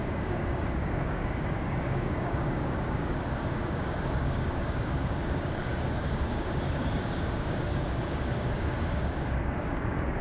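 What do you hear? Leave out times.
Steady engine and road noise inside a moving bus at motorway speed, a low drone with tyre hiss.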